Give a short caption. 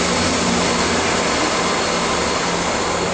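CrossCountry Class 170 Turbostar diesel multiple unit pulling away after passing, its underfloor diesel engines droning with a steady low hum over wheel and rail noise. The sound fades steadily as the train recedes.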